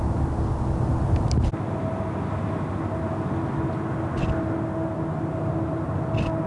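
Outdoor background noise: wind rumbling on the microphone, which drops away abruptly a little under two seconds in, over a steady low hum and a few faint short ticks.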